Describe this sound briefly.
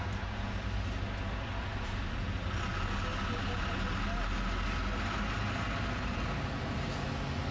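Street and tram noise as a Ganz articulated tram tows a Siemens Combino along the tracks.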